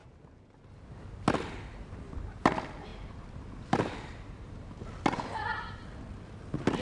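Tennis ball struck by rackets in a baseline rally: five sharp pops spaced about a second and a half apart.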